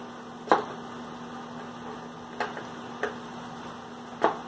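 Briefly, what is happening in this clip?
About a dozen scattered sharp clicks and taps of a hand screwdriver, screws and a metal cabinet handle against a wooden cabinet door as the handle's screws are driven in by hand, over a steady low hum.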